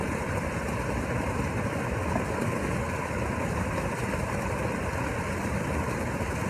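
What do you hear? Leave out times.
Steady mechanical hum with a hiss over it: the pool's circulation pump running, with a couple of brief faint clicks.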